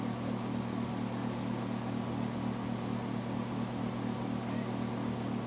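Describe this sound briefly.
A steady low hum throughout.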